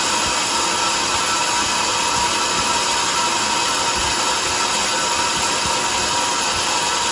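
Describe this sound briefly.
Large sawmill band saw running steadily.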